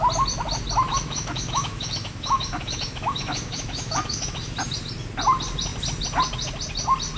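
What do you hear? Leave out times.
White-breasted waterhen calling.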